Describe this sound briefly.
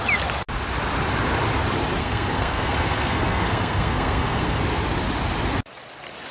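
A single sharp snip of small hand pruners cutting through a zinnia stem.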